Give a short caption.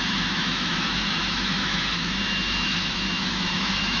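Jet engines running.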